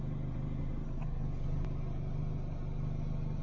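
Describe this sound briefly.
Car engine running at low speed as the car rolls slowly over objects, with the tyre crushing them.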